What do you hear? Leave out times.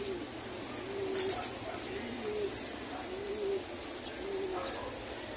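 Domestic pigeons cooing faintly and repeatedly, with small birds chirping high in the background.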